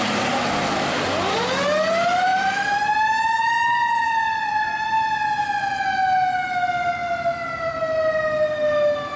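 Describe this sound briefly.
Fire engine pulling out on a call.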